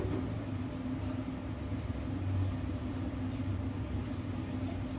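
A covered pot of soup boiling on a glass-top electric hob: a steady low rumble with a faint even hum.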